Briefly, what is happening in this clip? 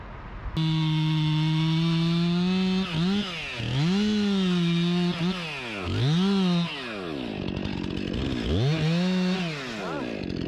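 Chainsaw cutting poplar wood.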